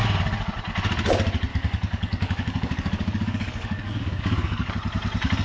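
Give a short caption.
Single-cylinder motorcycle engine running at low speed while riding off, with a rapid, even beat.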